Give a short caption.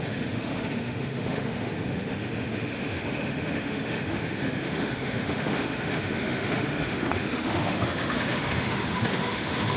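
Steady street traffic noise of vehicle engines, growing slowly louder.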